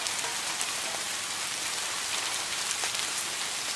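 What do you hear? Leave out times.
Heavy rain falling steadily on leaves and foliage, a dense even hiss.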